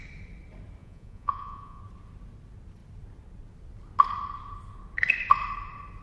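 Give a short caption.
Small metal gongs struck a few at a time in a sparse pattern, each note ringing out and fading. The strikes fall at two pitches, a higher and a lower. The piece opens with a quick roll on the higher one.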